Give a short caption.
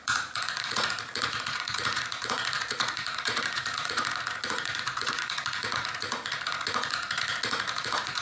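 Continuous fast typing on a RAMA M60-A mechanical keyboard with unlubed Holy Mint Panda tactile switches (Yok Mint Panda housings, Halo stems, 67 g Cherry MX gold-plated springs): a dense run of key clacks broken by a few brief pauses.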